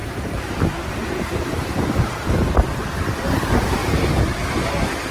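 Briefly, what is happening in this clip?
Wind buffeting the microphone over the rush of water along the hull and in the wake of a motor cruiser running on electric drive, with no combustion engine heard. A few brief knocks stand out.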